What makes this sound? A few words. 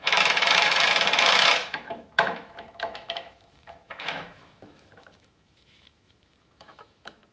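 drive chain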